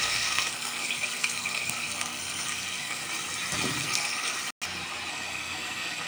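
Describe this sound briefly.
Raw fish slices going into hot oil with garlic and ginger in a stainless steel pot and sizzling.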